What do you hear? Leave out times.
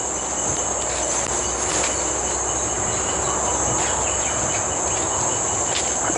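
Forest insects shrilling.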